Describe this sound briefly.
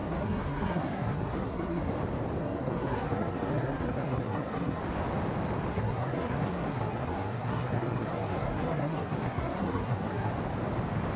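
Steady rushing wind noise from airflow buffeting the microphone of a camera mounted on an RC glider in flight.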